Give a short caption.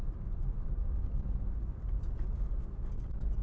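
Inside the cabin of a 1995 BMW E36 M3 on the move: its 3.0-litre straight-six and the tyres on a rough road make a steady low drone that swells and dips a little, with no clunks from the suspension.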